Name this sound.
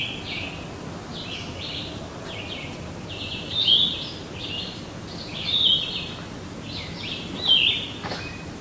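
bird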